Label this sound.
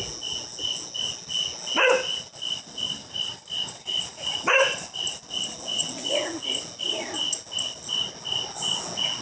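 dog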